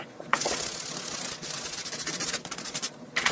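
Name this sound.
scrubbing brush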